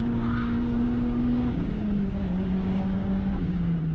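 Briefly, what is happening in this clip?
Renault Clio 3 RS 197's 2.0-litre four-cylinder engine under load, heard from inside the cabin while driving uphill.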